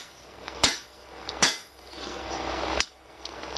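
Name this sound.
hammer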